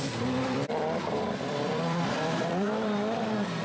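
Autocross touring-car engines revving hard, the pitch rising and falling again and again as the cars slide through dirt corners. There is a brief break about a second in.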